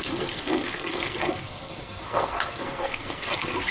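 Coconut milk pouring from a glass jug into a wok of thick simmering pork-blood stew, a steady liquid splash, while a spatula stirs and knocks against the pan a few times.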